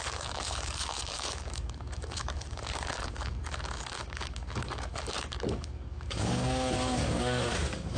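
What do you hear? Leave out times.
Irregular close rustling, crinkling and clicking handling noises.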